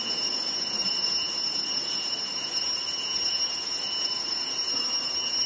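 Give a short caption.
An altar bell rings continuously at the elevation of the chalice during the consecration.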